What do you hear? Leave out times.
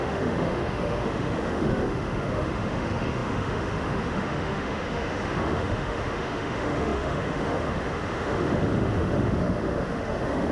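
Merced River whitewater rapids rushing over boulders at high snowmelt flow, a loud, steady, unbroken noise of churning water.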